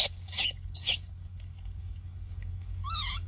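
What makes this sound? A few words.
monkey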